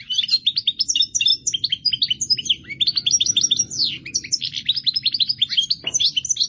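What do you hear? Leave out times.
Caged European goldfinch singing.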